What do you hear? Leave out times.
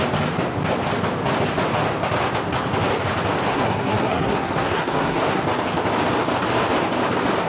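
A long string of firecrackers going off, a dense, unbroken rattle of rapid bangs.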